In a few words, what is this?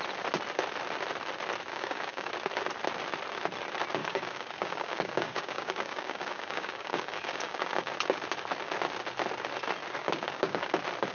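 rain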